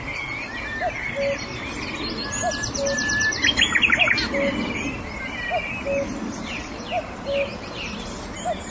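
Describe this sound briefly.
A nightingale singing varied high phrases.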